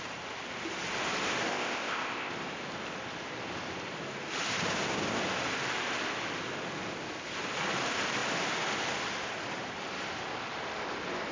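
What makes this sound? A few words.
sea waves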